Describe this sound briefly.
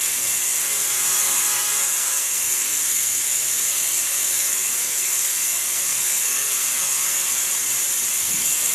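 Tormach CNC mill 3D-surfacing an aluminium part with a small ball end mill: a steady cutting and spindle sound under a constant hiss of compressed air blowing on the cut.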